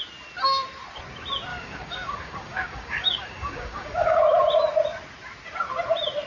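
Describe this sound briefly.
Geese honking repeatedly.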